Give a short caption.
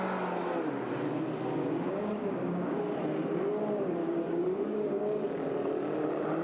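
Vintage speedway midget race cars lapping a dirt track, one after another, their engines revving up and down in pitch as they drive through the turns.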